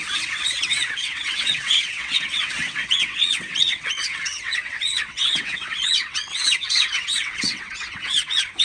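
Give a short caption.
A large flock of young chickens peeping continuously, many high-pitched chirps overlapping at once.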